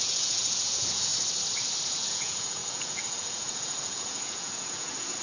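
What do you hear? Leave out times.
Cicadas buzzing in a steady high-pitched chorus.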